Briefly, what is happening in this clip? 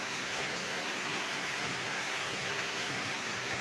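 Steady rain, an even hiss with no breaks.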